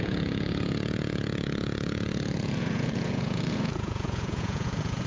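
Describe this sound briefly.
Small gas engine of a mini trike running steadily under throttle as it is ridden.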